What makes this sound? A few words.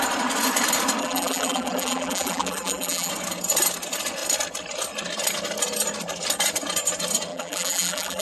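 bike wheels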